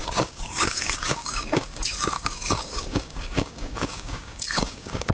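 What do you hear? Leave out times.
Frozen basil-seed ice being bitten and chewed close to a clip-on microphone: a dense, continuous run of crisp crunches and crackles.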